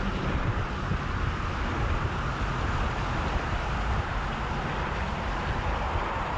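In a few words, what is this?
trike wheels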